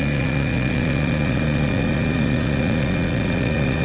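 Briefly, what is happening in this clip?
Daisen DS R1 industrial sewing machine starting up and running at a steady speed to wind a bobbin on its bobbin winder. It makes an even mechanical hum with a thin high whine.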